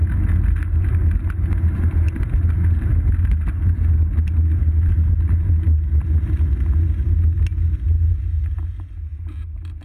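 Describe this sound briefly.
Wind buffeting and road rumble on a bicycle's seat-post-mounted GoPro while riding.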